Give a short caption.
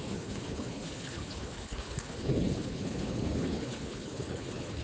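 Heavy rain falling steadily.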